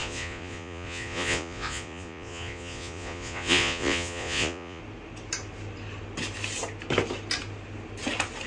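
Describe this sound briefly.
Foam packing and white plastic parts of a microscope being handled in a cardboard box: irregular scrapes and light knocks.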